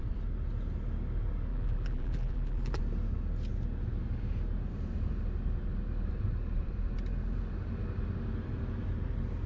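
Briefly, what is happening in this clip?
Car driving slowly, heard from inside the cabin: a steady low engine and road rumble, with a few short clicks and knocks.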